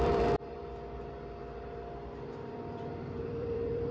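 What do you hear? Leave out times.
Front-loading washing machine on its spin cycle: a loud rushing whir with a steady motor whine.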